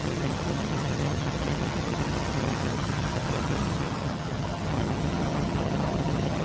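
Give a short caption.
Steady rushing roar of a waterfall, an even wash of water noise with no breaks.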